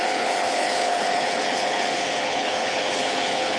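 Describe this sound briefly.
Shakti S3 electric pressure washer running, its pump motor humming steadily over the hiss of the foam cannon spraying shampoo foam.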